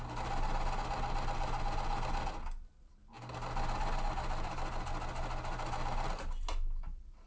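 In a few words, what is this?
sewing machine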